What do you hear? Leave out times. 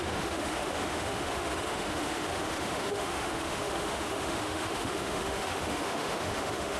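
Rushing floodwater, a steady wash of noise.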